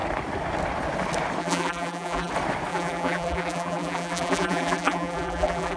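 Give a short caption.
Fat-tire bike riding over packed snow: a steady rolling noise of the wide tires on the snow, with a few sharp clicks and rattles from the bike now and then.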